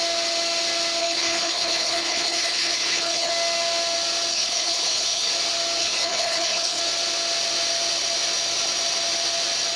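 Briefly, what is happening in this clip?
Mini CNC router's spindle running with a steady whine as its 4 mm bit mills a relief into a wooden panel, with a constant hiss of wood being cut.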